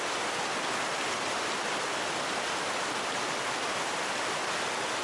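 River water rushing over bedrock ledges and small rapids, a steady even rush.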